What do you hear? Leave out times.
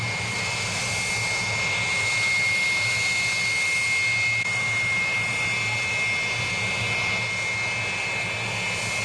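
Aermacchi MB-339 jet trainer's single Viper turbojet running on the ground, a steady high-pitched whine over engine rumble.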